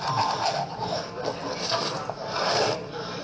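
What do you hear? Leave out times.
Manual toothbrush scrubbing teeth through a mouthful of toothpaste foam.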